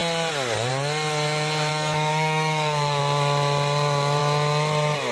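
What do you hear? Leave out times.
Two-stroke chainsaw cutting through timber, the engine held at high revs and dipping sharply many times before picking up again.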